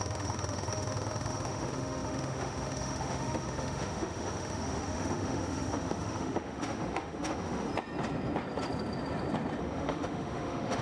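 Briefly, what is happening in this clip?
Hastings diesel-electric multiple unit pulling away.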